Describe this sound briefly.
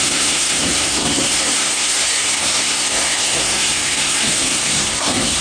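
Shredded collard greens sizzling in hot oil and garlic in a frying pan, a steady hiss, with a spoon stirring and knocking lightly against the pan now and then.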